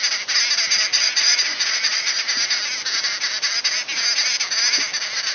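A chorus of birds giving harsh, rapid, chattering calls without pause.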